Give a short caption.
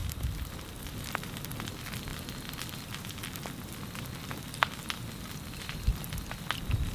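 Ferns and grass burning where a lava flow reaches them: scattered sharp crackles and pops over a low rushing noise.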